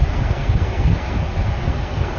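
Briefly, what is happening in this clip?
Low, uneven background rumble with a faint hiss, with no distinct event standing out.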